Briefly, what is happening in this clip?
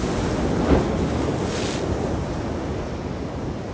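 Rough surf and wind buffeting the microphone: a steady rushing of breaking waves.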